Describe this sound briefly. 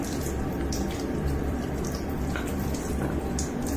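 A thin stream of water trickling from a plastic dipper onto a baby monkey's head, with scattered drips and splashes falling below.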